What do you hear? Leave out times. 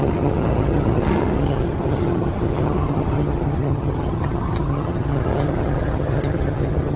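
Semi-truck diesel engine running as the rig pulls away slowly, a steady low drone with road noise heard from inside the cab.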